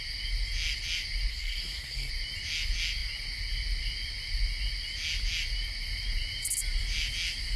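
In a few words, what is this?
cricket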